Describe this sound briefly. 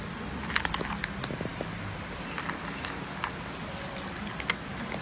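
A cat crunching small dry kibble treats, with irregular sharp crunches and a few louder bites.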